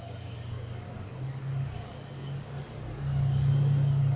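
A heavy vehicle's engine running with a steady low drone that grows louder about two and a half seconds in.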